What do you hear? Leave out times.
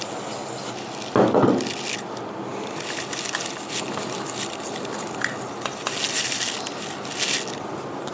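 A towel rubbing and wiping over an AR-10 rifle's receiver in stretches, with small metallic clicks and taps from the rifle.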